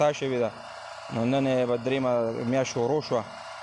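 Speech only: a man talking in Pashto.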